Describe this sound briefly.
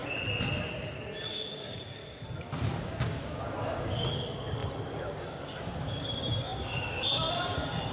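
Volleyball being played in a large gym: sneakers squeak in short high chirps on the hardwood court, the ball smacks off hands and the floor, and players' voices echo through the hall.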